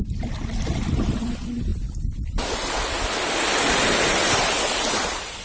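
Small waves of a calm sea washing onto a sandy shore: a rushing wash starts about halfway through, swells and fades near the end, over a low wind rumble on the microphone.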